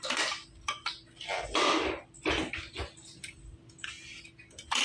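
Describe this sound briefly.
Hard PP plastic parts of a fibre-optic dome closure clicking and knocking as the splice tray is handled and turned over.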